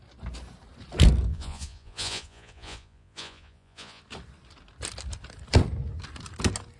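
Ambulance body compartment doors being handled: one loud door slam about a second in, then a series of sharp latch clicks and knocks, with another hard clunk near the end.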